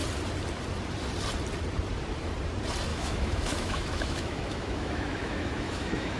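Steady low wind rumble on the microphone outdoors, with a few faint brief rustles.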